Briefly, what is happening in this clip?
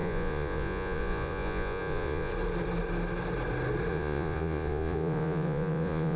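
IMCA Sport Mod dirt-track race car's V8 engine running hard on track, its engine note rising and falling as the throttle is worked.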